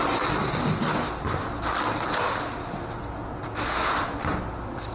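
A string of short knocks and scuffs from someone moving about and handling things right next to the microphone, irregular and several to a second at times.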